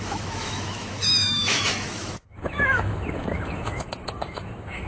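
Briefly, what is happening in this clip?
Domestic cat meowing over and over: a string of short calls that rise and fall in pitch.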